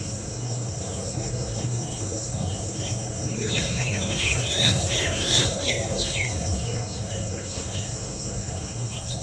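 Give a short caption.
Steady high-pitched insect chirring, like crickets.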